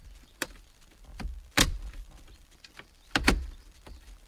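Plastic dash trim clips of a Toyota Tacoma snapping into place as the trim panel is pressed back in: about five sharp clicks with dull thuds under them, the loudest about one and a half seconds in.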